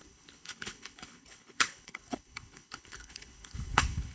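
Scissors snipping the clear plastic ties that hold a toy cat in its cardboard packaging: scattered sharp clicks, the loudest about two seconds in and two more near the end, with rustling and rumble of the box being handled in the last second.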